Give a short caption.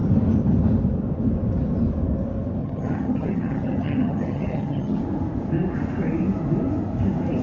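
MRT train running, heard from inside the carriage: a steady rumble of wheels on the track with a faint motor whine and a few clicks.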